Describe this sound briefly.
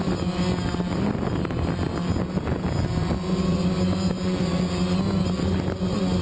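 DJI Phantom quadcopter's four motors and propellers spinning up sharply, lifting off and hovering, heard from the camera on board.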